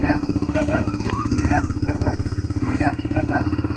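Small engine running steadily at idle, with a rapid, even pulse, off to the side.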